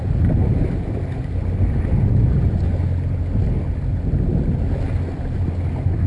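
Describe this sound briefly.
Yamaha 70 hp outboard motor running steadily at trolling speed, about 1,200 RPM, a low steady hum, under wind on the microphone and water noise around the hull.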